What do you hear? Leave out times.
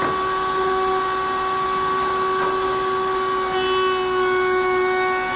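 Table-mounted router running at a steady high whine while the edge of a hardwood cutting board is fed past the bit.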